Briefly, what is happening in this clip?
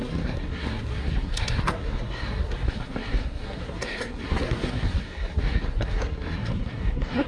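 Wind rumbling on the microphone of a mountain bike riding along a trail, with scattered sharp clicks and rattles from the bike over rough ground.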